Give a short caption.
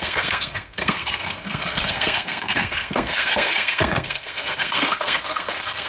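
A cardboard trading-card box being opened and its cellophane-wrapped brick of packs pulled out: irregular rustling and crinkling of paperboard and plastic wrap, with many small clicks and taps.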